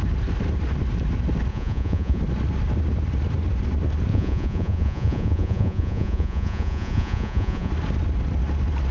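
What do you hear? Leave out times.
A Marlow motor yacht's inboard diesel engines running steadily under way, a deep, even rumble.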